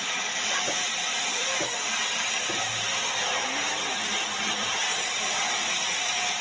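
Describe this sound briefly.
Sawmill band saw cutting a log lengthwise into slabs: a steady hiss of the blade running through the wood.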